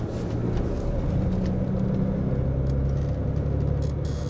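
Coach's diesel engine running with road noise, heard from inside the passenger cabin; the engine note shifts in pitch about halfway through. A brief hiss near the end.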